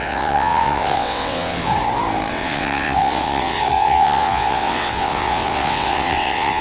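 Two KTM Duke motorcycles spinning circle burnouts on asphalt: rear tyres squealing steadily while the single-cylinder engines rev up and down. The squeal grows stronger about two seconds in.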